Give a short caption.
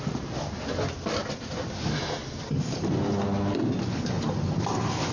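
A door being worked.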